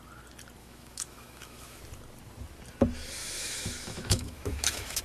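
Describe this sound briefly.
Close-miked eating sounds: scattered mouth clicks and smacks of chewing.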